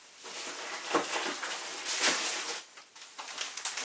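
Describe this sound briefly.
A plastic bag of malt grain rustling and crinkling in irregular bursts as it is handled.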